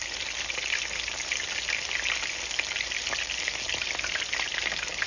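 Beer-battered shrimp deep-frying in hot oil: a steady sizzle with dense, fine crackling.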